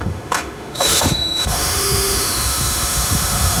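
Cordless drill (DeWalt) running on a wooden board frame: a short burst with a high whine about half a second in, then a longer steady run from about one and a half seconds in whose whine slowly falls in pitch.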